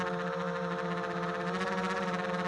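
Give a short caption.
HobbyKing FPV250 quadcopter's brushless motors and propellers whining steadily in flight, the pitch wavering up and down with the throttle.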